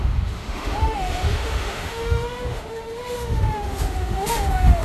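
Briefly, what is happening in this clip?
Whine of a radio-controlled speedboat's electric drive motor, its pitch rising and falling as the throttle changes, over a low rumble.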